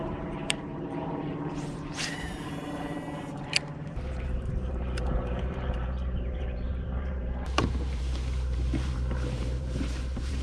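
An engine drones steadily, and about three and a half seconds in its tone drops lower and grows louder. A short high whir comes about one and a half seconds in.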